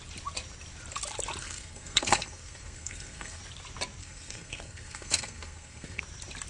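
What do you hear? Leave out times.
Water pouring and trickling into a steel bowl as cut fish pieces are rinsed, with four short sharp sounds standing out.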